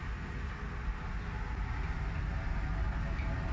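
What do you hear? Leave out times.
Steady rushing, rumbling noise of an electrostatic powder coating booth at work.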